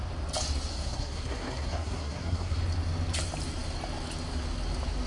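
Cassava dough balls deep-frying in hot oil: a steady sizzle and bubbling, with two brief sharper crackles, about half a second in and past the middle, as more balls are lowered into the oil.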